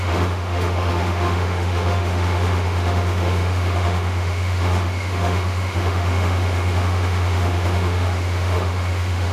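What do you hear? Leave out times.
Metal lathe facing and boring a 3.5-inch solid steel billet. It runs steadily and fairly quietly.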